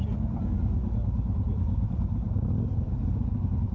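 Motorcycle running, a steady low rumble.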